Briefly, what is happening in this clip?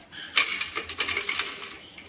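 Crisp fried farsan and sev sprinkled by hand from a small steel bowl onto a steel plate, the dry pieces crackling and rattling as they fall and land.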